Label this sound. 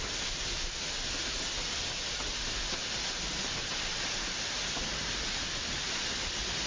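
steam locomotive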